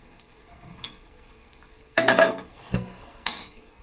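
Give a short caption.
Kitchen utensils and dishes clattering and clinking: a few light clicks.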